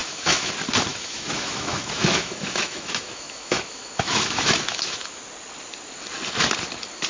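Irregular sharp crackles and snaps of dry leaf litter and plant stems being handled and stepped on, with a short lull a little past the middle. A steady high insect drone sounds underneath.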